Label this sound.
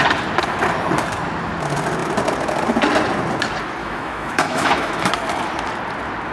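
skateboard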